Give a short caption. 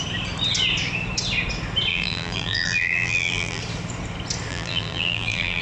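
Several small songbirds singing and calling, a continuous jumble of short high chirps and trills.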